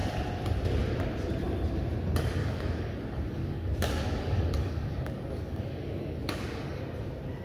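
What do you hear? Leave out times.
Badminton rally.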